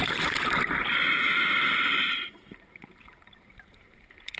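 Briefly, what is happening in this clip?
A scuba diver breathing through a regulator underwater.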